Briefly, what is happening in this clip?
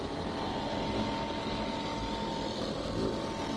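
Petrol leaf blower running.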